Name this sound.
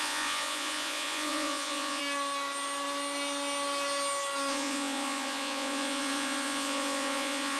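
router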